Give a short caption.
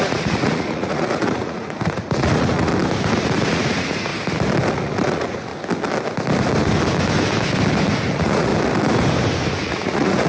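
Mascletà: a dense, unbroken barrage of ground-level masclets (loud firecrackers) bursting in rapid succession. The barrage swells and eases.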